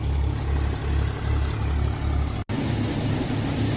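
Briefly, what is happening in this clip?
Tractor-driven wheat thresher running under load.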